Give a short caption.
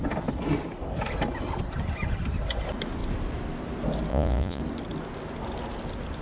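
Wind buffeting the microphone aboard a small open fishing boat.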